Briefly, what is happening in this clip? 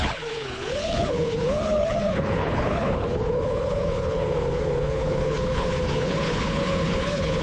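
FPV racing drone's brushless motors and propellers whining, the pitch rising and falling as the throttle changes.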